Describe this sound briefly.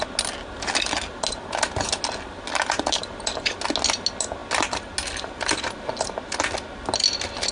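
Mechanical keyboard being typed on: irregular runs of fairly quiet key clacks with short pauses between them.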